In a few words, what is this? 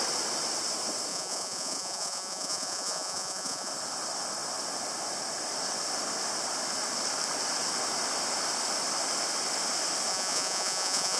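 ocean surf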